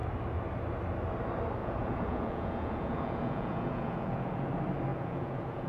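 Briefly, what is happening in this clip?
Airbus A330 airliner's twin turbofan engines at approach power on final approach to land.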